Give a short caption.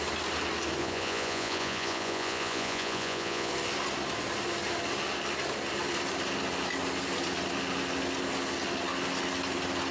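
Concrete mixer running steadily, its motor and gearbox giving a continuous hum with scattered clicks and knocks.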